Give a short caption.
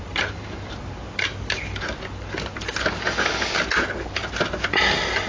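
Screwdriver working at the screws of a plastic RCD power board housing, with clicks, scrapes and knocks of plastic parts and tools on a workbench.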